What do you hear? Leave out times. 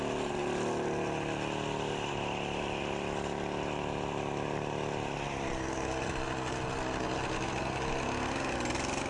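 Small petrol engine of lawn care equipment running steadily at working speed, its pitch drifting up and down a few times.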